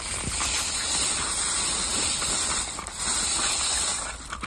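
Jack Russell terrier eating dry kibble from a plastic bowl, a dense run of crunching and rattling that dies down near the end.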